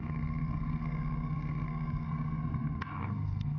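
An ATV engine running steadily close to the microphone, cutting in suddenly just after the start, with a sharp click about two and a half seconds in.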